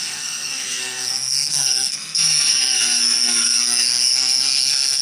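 Handheld rotary tool with a small cutoff wheel spinning at high speed, cutting a notch in a small metal part held in a vise. The high whine dips and recovers in pitch under load, gets suddenly louder about two seconds in, and cuts off about a second before the end.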